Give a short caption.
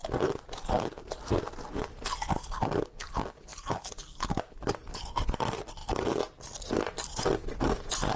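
Pieces of clear ice crunched and chewed right at a clip-on microphone: a dense, unbroken run of sharp cracks and crunches.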